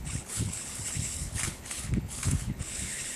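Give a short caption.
LEGO Mindstorms EV3 MindCub3r robot solving a Rubik's cube: its motors whir and its plastic tilt arm and turntable clatter as they flip and twist the cube, giving an irregular run of many quick clicks and knocks.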